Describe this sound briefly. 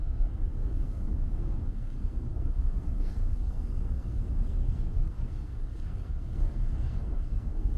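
Steady low rumble on the open deck of the passenger ferry Suzuran running at about 50 km/h: wind on the microphone blends with the ship's engine noise and the rush of its wake.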